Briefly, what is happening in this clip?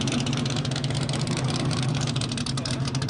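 Ferrari 275 GTC's V12 engine running at idle, with occasional rev blips.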